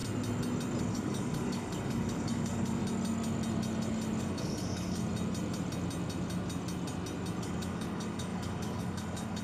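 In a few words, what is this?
crossing bell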